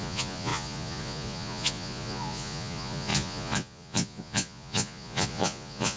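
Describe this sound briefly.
Wooden pestle pounding chillies, garlic and leaves in a wooden mortar.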